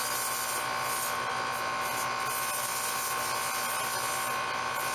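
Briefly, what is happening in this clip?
Steady electrical hum with several fixed tones from a running air-conditioner condenser unit, with brief rustling scrapes of a rag wiping the copper line joints now and then.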